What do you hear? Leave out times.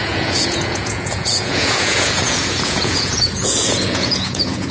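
French bulldog nosing in dry brush: faint rustling of twigs and leaves with a few short, breathy sniffing bursts.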